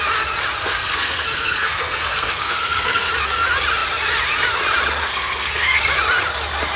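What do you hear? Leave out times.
Radio-controlled dump truck's electric motor and gearbox whining as it crawls loaded over rough, muddy ground, the pitch wavering constantly up and down with the throttle.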